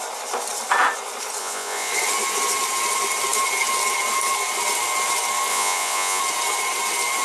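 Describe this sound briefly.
Electric mixer creaming butter and sugar in a bowl: a steady motor hum with light clicks of the beaters against the bowl.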